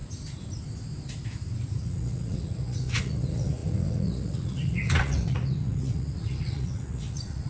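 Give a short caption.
Outdoor garden ambience: a steady low rumble under a faint, steady high insect drone, with a few short bird chirps and several sharp clicks scattered through.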